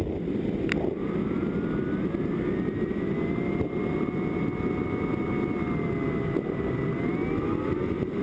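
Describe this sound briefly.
Wind rushing and buffeting over the onboard camera's microphone as a foam FPV wing flies.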